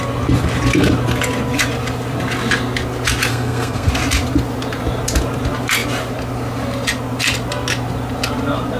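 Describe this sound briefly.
Plastic housing of a Hubbell GFCI receptacle being pried open, its locking tabs snapping.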